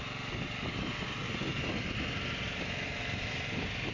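Small engine running steadily at an even pitch.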